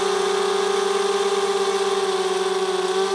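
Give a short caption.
Four RCTimer 2300 kV brushless motors spinning 5x3 carbon-fibre propellers on a 250-size FPV quadcopter, heard through its onboard camera. A loud, steady whine whose pitch wavers up and down as the throttle changes in flight.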